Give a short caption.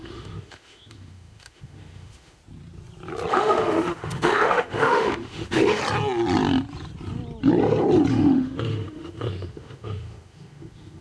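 Lions snarling and growling at a shared kill, a feeding squabble over the carcass. There are three loud bouts of sliding, rasping calls.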